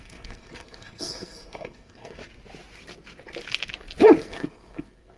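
A domestic animal gives a single short, loud cry about three and a half seconds in, during a tussle among animals being fed.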